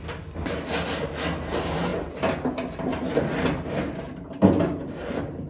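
Wiring harness and cable dragging and rubbing through a slot in a car's metal dashboard as it is pulled and fed by hand, with a sharper knock about four and a half seconds in.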